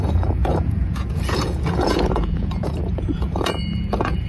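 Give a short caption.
A metal spatula scraping and clinking in an iron kadhai as chunks of multani mitti clay are turned over a wood fire to roast them, with the hard pieces clattering against the pan.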